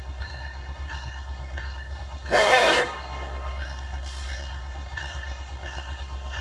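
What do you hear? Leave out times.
Norfolk Southern 1066, an EMD SD70ACe diesel locomotive, approaching and passing with its engine rumble growing steadily louder, while a bell rings steadily.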